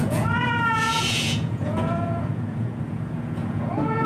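Domestic cat meowing three times in protest while being bathed, each call rising then falling in pitch; the first is the longest and loudest, the last starts near the end.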